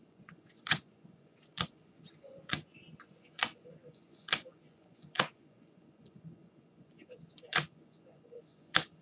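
Sharp plastic clicks, roughly one a second with a pause about two-thirds of the way through: hard plastic trading-card holders knocking together as the cased cards are handled one by one.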